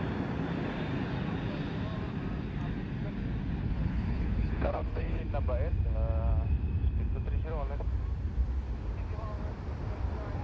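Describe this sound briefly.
Boeing C-17 Globemaster III's four Pratt & Whitney F117 turbofan engines on landing: a loud, steady jet rumble with a thin high whine.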